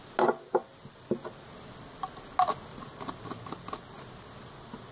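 A plastic spray bottle handled in rubber-gloved hands as its sprayer head is screwed on: a string of clicks and taps, the loudest about half a second in, then a run of small ticks from the cap threads.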